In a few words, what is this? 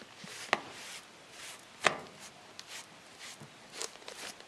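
cat brushing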